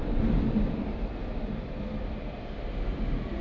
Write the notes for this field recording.
Take the MRT, In the compartment